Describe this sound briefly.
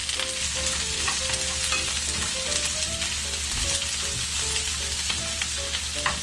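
Pork offal and cabbage sizzling in a frying pan as they are stir-fried, a steady frying hiss with occasional sharp clicks of tongs against the pan.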